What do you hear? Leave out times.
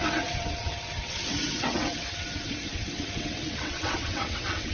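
Beef burger patties sizzling steadily on a hot Blackstone flat-top griddle. A steel spatula scrapes and taps the griddle a few times as the patties are flipped.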